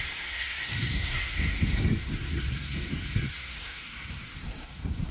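Wind rumbling unevenly on the microphone, with a steady high hiss that drops away about one and a half seconds in.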